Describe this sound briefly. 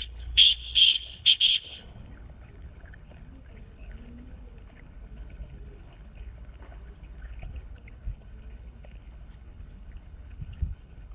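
Black francolin calling.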